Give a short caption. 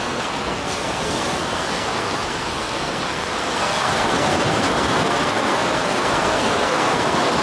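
Small ocean waves breaking and washing up a sandy beach.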